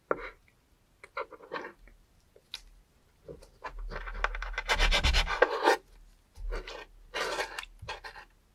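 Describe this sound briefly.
Kitchen knife cutting and scraping on a wooden cutting board as a live spoon worm (Korean gaebul, the 'penis fish') is slit open, in irregular rasping strokes.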